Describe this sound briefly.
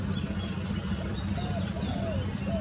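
Steady low hum of a running engine, with faint high bird chirps over it.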